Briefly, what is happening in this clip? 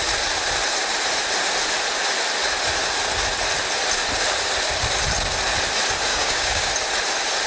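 Heavy thunderstorm rain pouring down, a steady loud rush, with strong wind gusting against the microphone in irregular low buffets.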